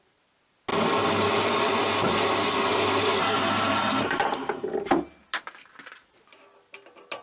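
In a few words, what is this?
lathe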